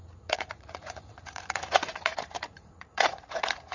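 Irregular crunching and clattering in a handful of short bursts, thickest about one and a half seconds in and again near the end.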